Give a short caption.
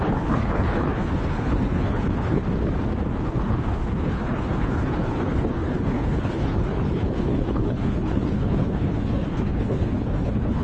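Car driving on city streets.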